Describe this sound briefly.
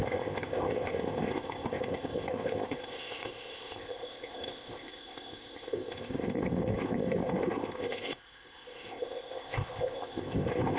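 Scuba diver breathing through a regulator underwater.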